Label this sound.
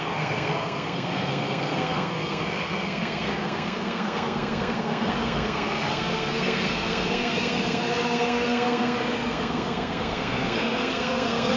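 go-kart engine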